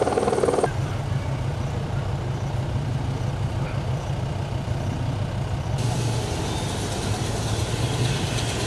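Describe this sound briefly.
Helicopter rotor and engine noise, with a steady low beat in one stretch, and people's voices at times.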